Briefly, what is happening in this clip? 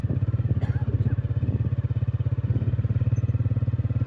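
Small motorcycle engine running at a steady pace while riding, a constant low hum of fast even firing pulses.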